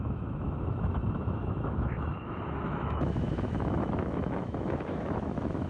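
Moving motorcycle: wind buffeting the phone's microphone over the engine and road noise.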